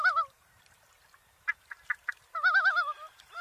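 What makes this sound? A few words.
waterbird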